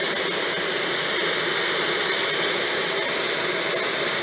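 Steady turbine-engine noise from aircraft on an airport apron: an even, unbroken hiss with faint high steady whine tones on top.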